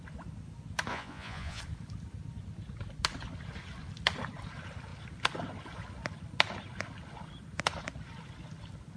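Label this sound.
water splash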